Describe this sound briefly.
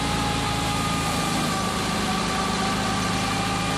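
A wheat thresher runs steadily, driven through its shaft by a FIAT 640 tractor's four-cylinder diesel engine, as a continuous loud machine hum with a whine on top.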